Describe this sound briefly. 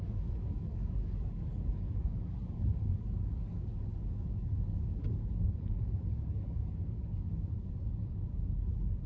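Toyota Camry being driven on rain-wet city streets.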